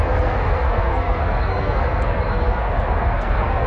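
Train passing very slowly, a steady low rumble.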